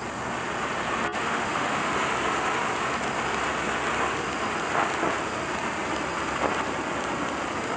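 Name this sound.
firework fountain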